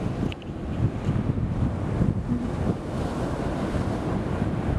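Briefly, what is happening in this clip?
Ocean surf breaking and washing up a sandy beach, with wind buffeting the microphone.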